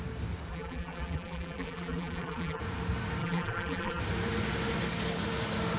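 A steady motor hum with a faint high whine, growing louder through the second half.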